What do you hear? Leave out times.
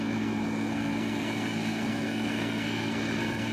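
Scania 360 log truck's diesel engine running steadily as the fully loaded truck approaches, growing gradually louder as it nears.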